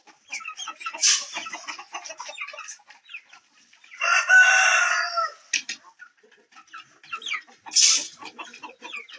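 Chickens clucking at feeding time, with a rooster crowing once for over a second about halfway through, the loudest sound. Two short sharp noises come about a second in and near eight seconds in.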